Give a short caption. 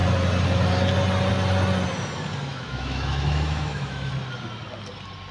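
Caterpillar D6R XL bulldozer's diesel engine working under load as it pushes earth, with a high whine above the engine note.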